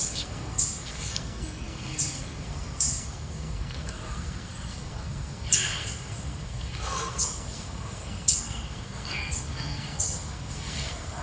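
Birds chirping: a string of short, high calls, each dropping in pitch, about one every second or so, over a steady low rumble.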